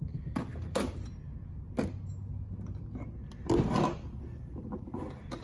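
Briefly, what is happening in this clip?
Metal automatic-transmission parts clinking and knocking as clutch drums and a stack of steel and friction clutch plates are lifted, handled and set down on a metal workbench, in a string of separate sharp knocks.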